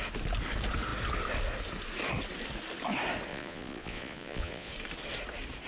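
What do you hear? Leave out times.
Mountain bike riding down a dirt trail: tyres rolling over rough ground, with irregular knocks and rattles from the bike and a low rumble.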